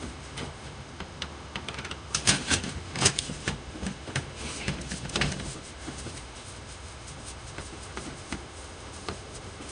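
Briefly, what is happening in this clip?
Screwdriver work and small metal carburetor parts clicking and clinking as a valve assembly is unscrewed from an Aisan two-barrel carburetor's top: scattered sharp ticks and knocks, with a low steady hum underneath.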